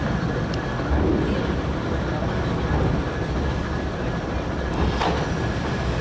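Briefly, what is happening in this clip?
Class 52.80 steam locomotive moving slowly at walking pace, its cylinder drain cocks hissing steam.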